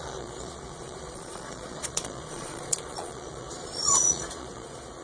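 Young pet rats: a few faint clicks over low room hiss, and one short high-pitched squeak a little past halfway.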